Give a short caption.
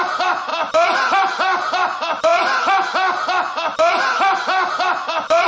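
A man laughing hard and without pause, the same laugh repeating over and over in a loop.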